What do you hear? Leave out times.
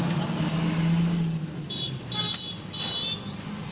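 Roadside motor traffic: a vehicle's engine hum swells as it passes close.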